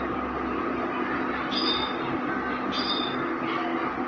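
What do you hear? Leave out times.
Induction cooktop running at a steady hum and hiss under a pan of cooking dosa batter.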